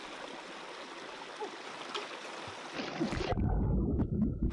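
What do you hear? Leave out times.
Stream water running over rocks.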